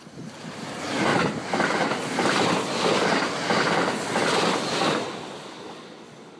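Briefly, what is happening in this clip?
Shirasagi limited express electric multiple-unit train passing close at speed, its wheels clattering quickly and evenly over the rail joints.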